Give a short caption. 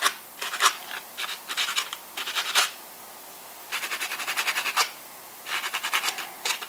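Fine sanding sponge rubbed quickly back and forth over the metal pickup shoes of a Tyco HO slot car chassis, polishing the dirty shoes clean. The scratching is faint and comes in about five short runs with brief pauses between them.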